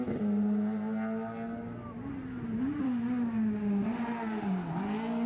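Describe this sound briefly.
Rally car engines driven hard through a tarmac hairpin. The pitch climbs through each gear, breaks off at the shifts and falls away on braking and downshifting, with the cars coming past one after another.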